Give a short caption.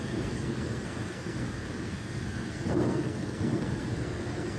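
Heavy thunderstorm rain pouring steadily onto a wet street and pavement.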